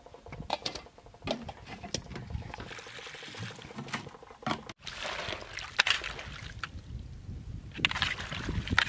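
Water splashing and sloshing in a metal basin as cauliflower florets are washed by hand, with light clicks and knocks against the basin.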